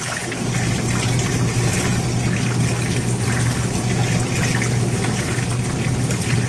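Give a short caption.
Panasonic top-loading washing machine running: water pouring into the tub of clothes as it turns, over a steady low motor hum.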